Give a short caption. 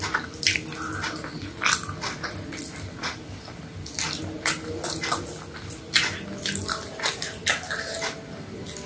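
Close-up eating sounds of rice and curry eaten by hand: soft chewing and wet mouth smacks, heard as irregular short clicks.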